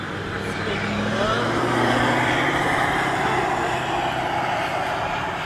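A road vehicle driving past: engine hum and tyre noise swelling to their loudest about one and a half to two and a half seconds in, then easing off.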